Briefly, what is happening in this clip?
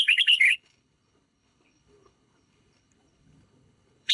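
Red-whiskered bulbul singing.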